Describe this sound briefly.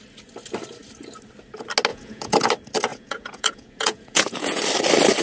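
Knife chopping vegetables on a wooden cutting board.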